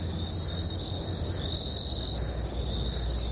Cape Tribulation, QLD, Australia - night in the mangroves of cape tribulation
i was shown to this location by my hosts at cape trib farmstay, sam, jordan and andrew, on my last night in cape tribulation as this area was privately owned by them. while i wanted to record further away from cape trib they strongly suggested this area and since i could feel they didn't feel like driving further away i thought i would give the place a go. the recording ended up being a bit of a dissapointment for me as you could still hear the road very clearly as well as the drones of the generators from the town. fortunately when jordan and i went to pick up the microphones a few hours later he felt like driving to the marrdja mangroves about 20 minutes drive away where i originally wanted to record and i ended up getting a fantastic recording there at one in the morning! i still do like this recording though.
recorded with an AT BP4025 into an Olympus LS-100.